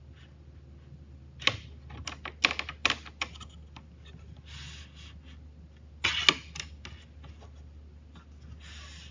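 Hard clicks and knocks of a plunge router and its guide-rail fittings being handled and shifted along an aluminium guide rail: a quick run of clicks about one and a half seconds in and a louder clatter a little past the middle. The router's motor is not running.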